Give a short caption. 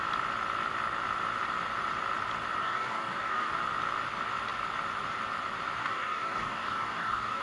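Genuine Buddy 125 scooter's single-cylinder four-stroke engine running at a steady cruising speed, mixed with wind and road noise on a chest-mounted camera; the drone holds an even pitch throughout.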